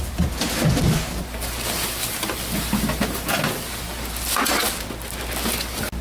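Handling noise as an all-in-one inkjet printer is gripped and lifted off the floor: a few soft knocks near the start and about half a second in, then a brief rustle a little past the middle.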